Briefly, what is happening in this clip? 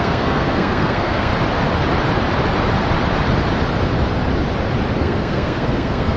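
Steady rushing of river water flowing past, an even noise that stays level throughout.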